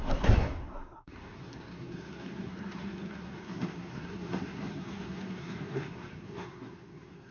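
Electric passenger train at a platform: a loud burst of door noise as the train's door shuts, cutting off sharply after about a second and a half, then the steady low hum of the standing train with faint clicks.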